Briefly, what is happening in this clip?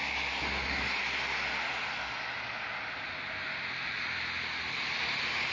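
Road traffic: cars passing with engine and tyre noise, swelling and fading as each goes by.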